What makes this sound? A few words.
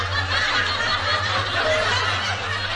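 laughter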